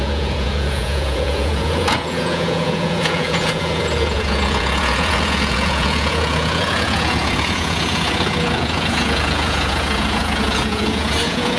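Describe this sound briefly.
Heavy diesel engines of an excavator and a dump truck running steadily, the engine note shifting now and then as they work.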